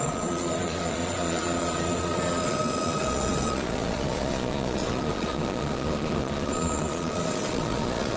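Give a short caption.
SEMAC SM-1325YM CNC nesting router cutting a sheet panel: a steady spindle whine over the noise of the bit routing and the machine running. The high whine breaks off briefly a few times as the cut goes on.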